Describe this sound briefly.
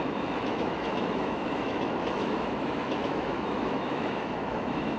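Railway sounds at a station platform: a steady electrical hum from a standing train.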